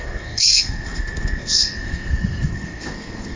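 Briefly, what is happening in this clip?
Female papa-capim (seedeater) calling: single sharp high chirps now and then, and short runs of three to five quick falling notes, with a few light thumps of the bird moving in its cage. A faint steady high tone runs underneath.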